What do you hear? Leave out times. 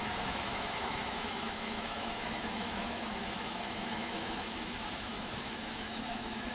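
Steam train arriving at a station: a steady, loud hiss of steam from the locomotive as the carriages draw in.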